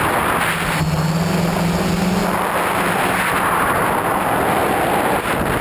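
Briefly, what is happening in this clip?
Tricopter's electric motors and propellers humming in flight, the pitch stepping up and down a few times as the throttle changes, under loud wind rush over the onboard camera's microphone.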